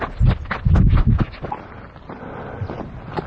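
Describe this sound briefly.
Footsteps crunching on a rocky dirt trail.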